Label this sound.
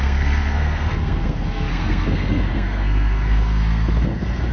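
engine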